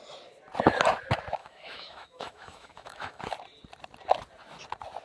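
Handling noise on a phone's microphone as it is grabbed and moved about: a run of knocks, rubs and rustles, with a few sharp thumps, the loudest about half a second in.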